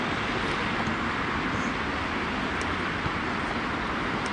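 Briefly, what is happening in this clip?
Steady outdoor background noise, a continuous hiss and rumble with no clear single source.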